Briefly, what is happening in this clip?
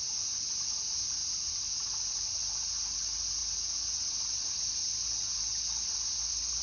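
Steady, high-pitched chorus of insects shrilling without a break, with a low rumble underneath.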